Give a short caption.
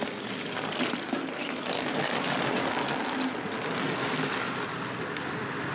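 Mountain bike riding on a gravel road: steady tyre and wind noise with scattered crunching ticks.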